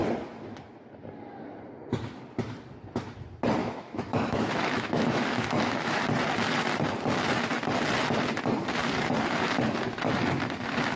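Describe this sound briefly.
Fireworks.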